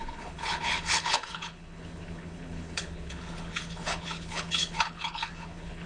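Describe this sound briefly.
Knife and fork scraping and clicking against a plate as a roasted turkey breast is cut into small slices, in short irregular strokes. A steady low hum runs underneath.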